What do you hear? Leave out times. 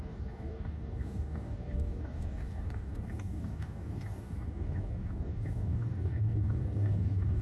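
Road traffic.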